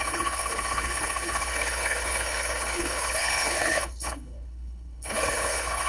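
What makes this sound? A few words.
brushless motor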